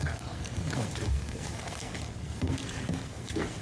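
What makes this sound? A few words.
room movement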